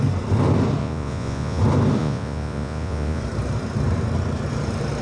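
Two Dodge Hellcats' supercharged V8s idling at the drag-strip start line, a deep steady rumble that swells briefly twice, about half a second and two seconds in.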